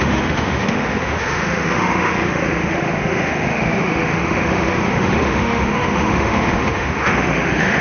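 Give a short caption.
Small go-kart engines running at speed, heard from the driver's seat: the steady drone of the kart's own engine with other karts close by. The engine pitch rises and falls a little, and a few brief high squeals come through now and then.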